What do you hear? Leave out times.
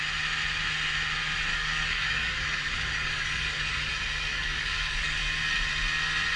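Snowmobile running steadily at cruising speed, engine drone mixed with track noise, its pitch easing and picking up slightly a couple of times.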